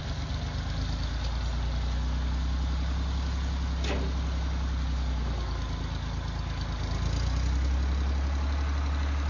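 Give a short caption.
Farm tractor engine running steadily under load while pulling a heavy cart.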